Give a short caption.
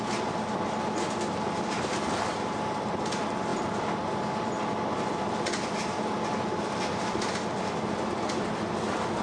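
Dennis Arrow double-decker bus with a ZF automatic gearbox, heard from inside the saloon while under way: the engine and driveline run steadily with a thin whine that creeps slowly up in pitch. Occasional rattles and bumps come from the body.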